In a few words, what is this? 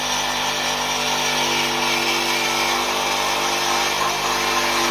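reciprocating saw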